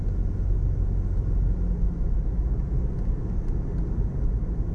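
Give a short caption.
A Lexus IS250's 2.5-litre V6 and road noise heard from inside the cabin while accelerating lightly in Drive.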